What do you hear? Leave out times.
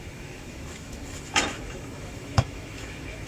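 A basketball hitting hard surfaces.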